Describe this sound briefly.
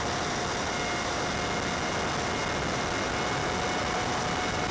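The Easy Star's E-flite Six Series 2700 kV electric motor and propeller make a steady whine under power, heard over a constant hiss.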